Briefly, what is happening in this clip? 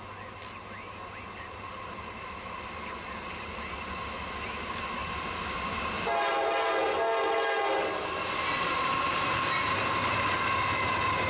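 Norfolk Southern freight locomotives approach with a low rumble that grows louder.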